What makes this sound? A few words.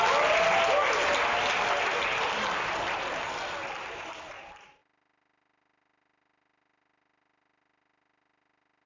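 applause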